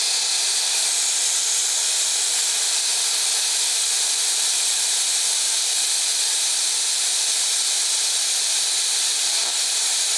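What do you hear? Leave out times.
Longevity ForceCut 62i 60-amp plasma cutter cutting slowly through a 1¼-inch-thick metal bar. After a short steady tone.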